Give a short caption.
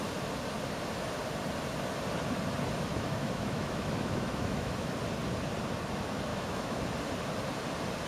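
Heavy ocean surf breaking in rows of whitewater.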